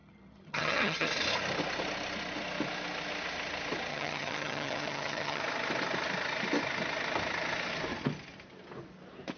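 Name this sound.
car engine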